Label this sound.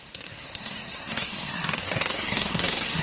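motorcycle engine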